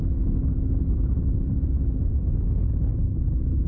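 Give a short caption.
Motorcycle engine running steadily while riding, its pitch shifting slightly now and then, under a heavy low rumble of wind on the microphone.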